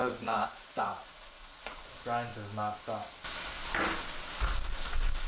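Chicken breast pieces sizzling in oil in a frying pan. The sizzle grows much louder about three and a half seconds in and stays loud, with a low rumble under it.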